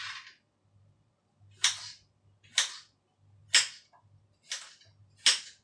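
Kitchen knife chopping through a vegetable onto a hard cutting board: five sharp strikes, about one a second. A short hissing scrape comes just at the start.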